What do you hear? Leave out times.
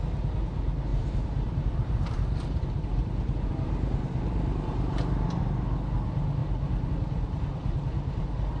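Small motorcycle being ridden along a road: the engine runs under a steady heavy low rumble.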